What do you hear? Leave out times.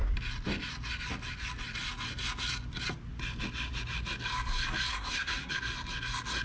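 Small brass-bristle brush scrubbing chemically softened paint and old finish off wood veneer: a fast, scratchy back-and-forth with a few short pauses.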